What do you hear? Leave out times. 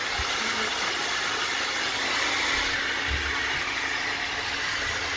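Hand-held hair dryer blowing steadily.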